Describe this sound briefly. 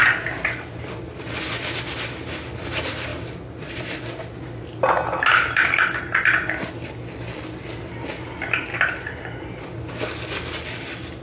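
Peeled garlic cloves and a paper towel clinking and knocking against small ceramic and stainless-steel bowls as the cloves are wiped dry and dropped into the steel bowl.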